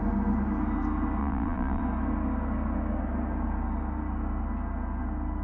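A deep metal gong ringing on after a single strike, many overlapping steady tones with a strong low hum, slowly fading.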